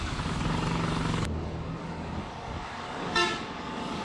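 Motorcycle and road traffic noise, with one short vehicle horn toot about three and a half seconds in.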